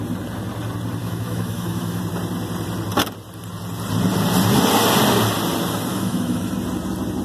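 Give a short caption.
Dodge Ram pickup engine idling steadily.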